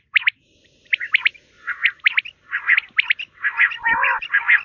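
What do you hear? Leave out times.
Common quail calling.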